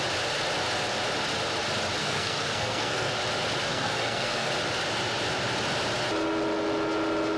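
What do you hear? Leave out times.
Cameco two-row whole-stalk sugar cane harvester running as it cuts cane: a loud, steady machine noise full of hiss.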